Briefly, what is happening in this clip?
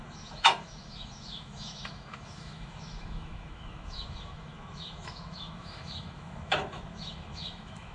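Hand-tool work on the rusty nuts of a tractor-mounted tine cultivator: scattered metal clinks.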